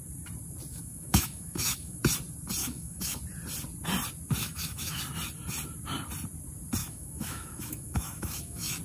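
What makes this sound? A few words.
knocks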